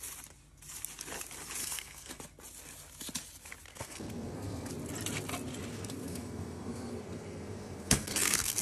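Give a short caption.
Plastic food packaging rustling and crinkling, with a few light clicks, as food is packed into a soft cooler bag.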